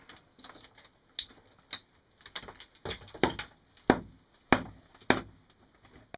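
Handling noise: a run of uneven clicks and knocks, with several heavier thuds about two and a half to five and a half seconds in. Near the end the sound cuts off abruptly.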